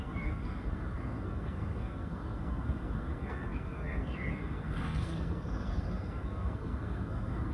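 Wild birds calling now and then: short high chirps, some sliding up or down in pitch, over a low steady background rumble.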